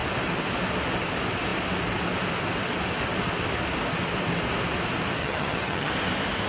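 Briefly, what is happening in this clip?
Waterfall and its stream: a steady rush of falling water.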